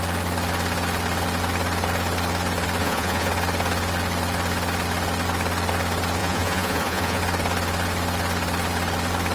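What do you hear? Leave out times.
Helicopter rotor and engine sound.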